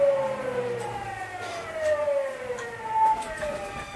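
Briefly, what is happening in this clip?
Tokyu 9000 series electric train heard from inside a motor car: the VVVF inverter and traction motors whine in several stacked tones that keep falling in pitch as the train slows.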